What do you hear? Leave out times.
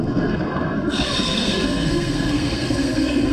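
Scuba diver breathing through a regulator underwater.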